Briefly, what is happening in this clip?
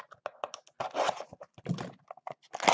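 Foil trading-card pack wrappers being torn open and crinkled by hand, in irregular bursts of tearing and crackling with short pauses between.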